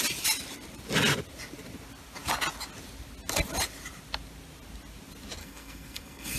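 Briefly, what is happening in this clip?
Hard plastic centre-console trim panel of a Jaguar X-Type being handled, rubbing and scraping in several short bouts.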